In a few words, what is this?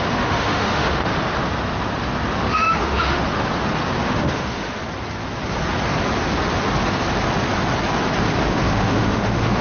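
traffic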